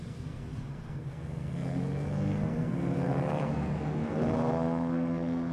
Soundscapes > Other
Supermoto Polish Championship - May 2025 - vol.2 - Racing Circuit "Slomczyn"
bikes, engine, moto, motorbikes, motorcycles, race, racetrack, racing, supermoto, warszawa